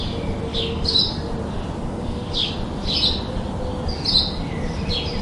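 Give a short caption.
Birds chirping.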